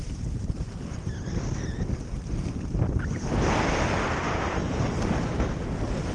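Strong gusty wind buffeting the microphone, with small waves splashing against the lake bank; it grows louder about three and a half seconds in.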